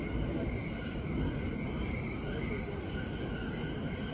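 New York subway F train running, heard from inside the car: a steady heavy rumble of the wheels on the track, with faint high squealing tones from the wheels that swell and fade.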